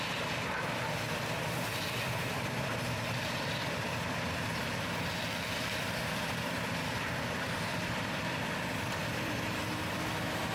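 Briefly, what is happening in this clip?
Kobelco crawler excavator's diesel engine running steadily under load, with a hydraulic whine coming and going as it works the boom and bucket. Scattered short clanks and knocks of the bucket on gravel and stones.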